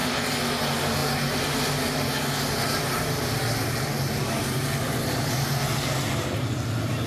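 USRA B-Modified dirt-track race cars' V8 engines running together in a loud, steady drone, several engine notes overlapping.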